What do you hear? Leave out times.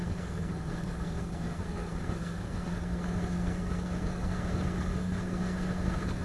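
Car driving at highway speed, heard from inside the cabin: steady engine and road noise.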